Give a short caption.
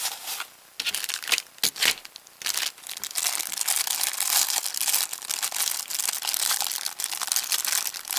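A few sharp clicks and knocks.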